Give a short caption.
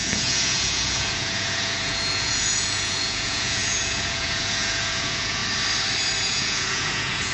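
Golden Boat T12 touchless car wash machine jetting high-pressure water onto a car.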